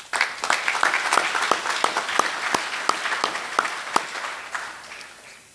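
An audience applauding, with one person's claps standing out loud and regular at about three a second. The applause starts just after the beginning and dies away about five and a half seconds in.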